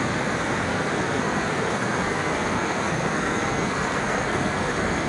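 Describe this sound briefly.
Waterfall water rushing and churning over a wide granite ledge in a steady, loud roar.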